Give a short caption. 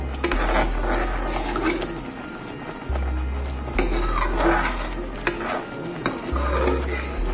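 A slotted metal spoon stirring thick masala-and-milk gravy in a metal kadhai, with repeated scrapes and clinks against the pan, while the gravy sizzles as it heats toward a boil.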